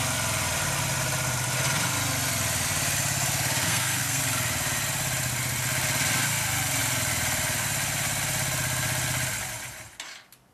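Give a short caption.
Yamaha XS250 Special's 17E air-cooled parallel-twin four-stroke engine idling, heard through its muffler.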